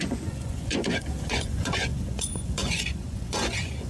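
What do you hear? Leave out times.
Spatula knocking and scraping against a large iron pan as boiled egg pieces and vegetables are stirred in hot oil, with light sizzling.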